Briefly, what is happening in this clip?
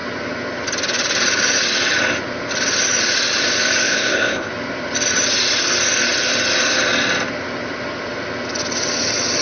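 Gouge cutting a spinning block of spalted birch on a woodturning lathe.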